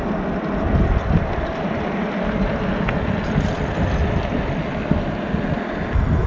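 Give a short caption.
Riding noise from a Salsa Beargrease fatbike rolling on asphalt: a steady rush and hum of the fat tyres.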